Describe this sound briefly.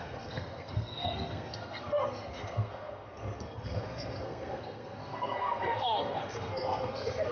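Indoor gym during a basketball game.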